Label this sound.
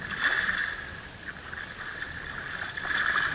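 splashing fish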